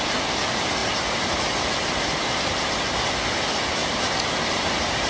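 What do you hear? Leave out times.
Steady rush of a mountain stream's white water tumbling over rocks.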